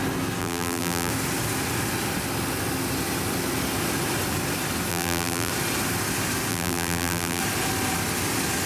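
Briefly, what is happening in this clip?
Diesel engine of a farm machine running steadily at close range, an even unchanging drone with a steady hum.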